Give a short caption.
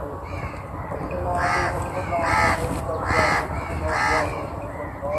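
A crow cawing.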